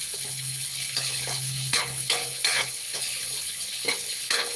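Spatula scraping and knocking against a wok while aromatics sauté in hot oil with a steady sizzle. Several sharp clacks of the spatula on the pan come through, over a low steady hum.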